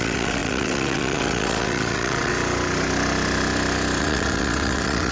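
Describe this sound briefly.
Single-cylinder Honda GX200 engine, a modified Mud Skipper stage 2 with a Tillotson TCT mechanical fuel injection carburetor, running steadily on a longtail mud motor.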